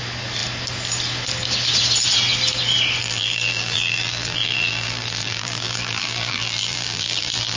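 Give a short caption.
Tamaskan dog playing with a sweetgum seed ball on grass.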